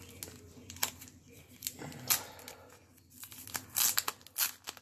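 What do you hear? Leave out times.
Plastic packaging crinkling and tearing, with light clicks of a hard plastic trading-card holder being handled, in short irregular sounds.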